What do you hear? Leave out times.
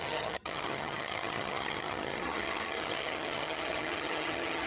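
Scroll saw running, its 15-tooth-per-inch blade cutting through a carbon fiber plate.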